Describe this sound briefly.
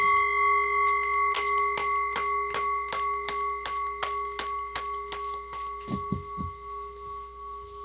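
A struck bell, singing-bowl-like, rings with several bright overtones and slowly fades away.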